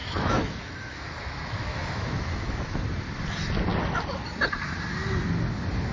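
Wind rumbling over the onboard camera's microphone as the Slingshot reverse-bungee ride's capsule is flung through the air, steady throughout, with a few faint short cries from the riders.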